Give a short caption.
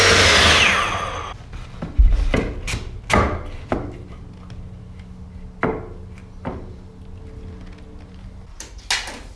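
Electric benchtop saw running after a cut through a 2x4.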